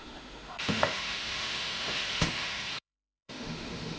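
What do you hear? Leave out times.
Pork chunks sizzling as they fry in rendered fat in a pan, with two sharp clicks during the loudest stretch.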